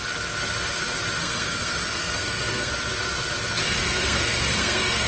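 Cordless drill running steadily as a twist bit bores into a wooden block, a constant motor whine with drilling noise. About three and a half seconds in, the whine changes pitch and gets slightly louder.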